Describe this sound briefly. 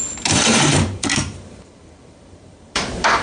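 Manual typewriter typing: rapid runs of keystrokes as the typebars strike the paper.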